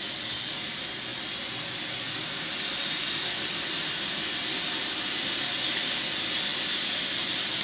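Turbine helicopter running on the ground with its rotor turning before lift-off: a steady rushing hiss and whine that grows slightly louder.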